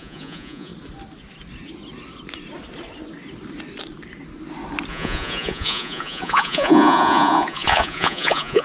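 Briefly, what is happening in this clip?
A hooked tilapia being landed and handled at the water's edge: splashing and sloshing, rustling, and a few sharp clicks and knocks.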